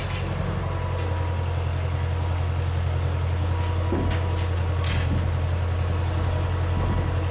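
An engine or motor running steadily as a low drone, with a couple of brief knocks about three and a half and four and a half seconds in.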